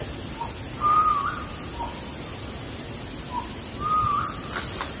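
A bird calling twice, each call a short pip followed by a wavering whistle, about three seconds apart. Two faint clicks come near the end.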